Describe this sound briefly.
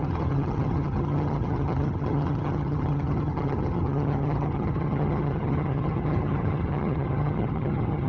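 Honda Varadero 125 motorcycle under way, its small 125 cc V-twin engine running at a steady pace with wind and road noise over it.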